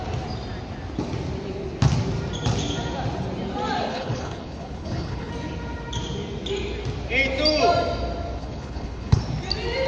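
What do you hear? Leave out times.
Basketballs bouncing on a gym court.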